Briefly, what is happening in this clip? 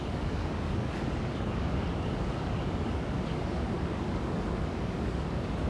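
Steady wind noise on the microphone, strongest at the low end and even from start to finish.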